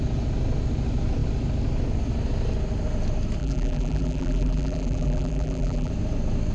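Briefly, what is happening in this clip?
Mercedes-Benz Actros 2542 truck's diesel engine idling steadily, heard first from inside the cab.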